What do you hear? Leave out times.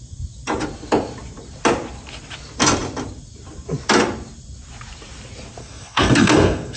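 Irregular metallic clanks, knocks and scrapes of sheet metal being handled and worked into a car's floor pan as a patch panel is fitted for welding.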